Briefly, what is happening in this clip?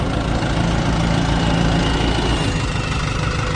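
Dump truck's engine running hard to drive the hydraulic hoist as the tipper body lifts.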